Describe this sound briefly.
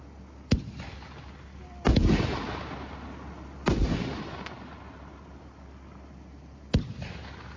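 Titanium Fireworks Mafia 5-inch aerial shells bursting: about nine loud, sharp bangs, some coming in quick pairs, with an echo trailing off after several of them.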